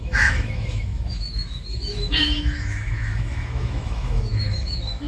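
Birds calling in the open air: a few short high chirps and a couple of harsher, caw-like calls.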